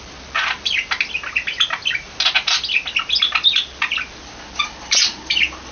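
Pet budgerigars chattering: quick runs of short, high chirps that die away about five seconds in.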